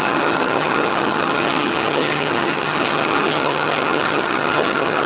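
Narrow-gauge park railway train running, heard from on board an open carriage: a steady rumble and rattle of wheels on rails, with a few faint clicks at rail joints.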